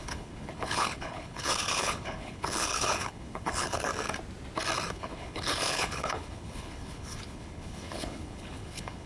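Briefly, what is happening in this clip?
Hook knife shaving curls out of the bowl of a green walnut ladle.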